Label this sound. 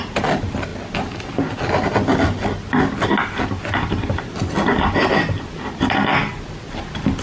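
knife cutting pizza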